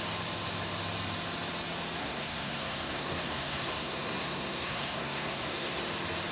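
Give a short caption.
D&S Quicksilver touch-free car wash gantry running: a steady loud hiss of high-pressure water spray over a low hum of pump motors.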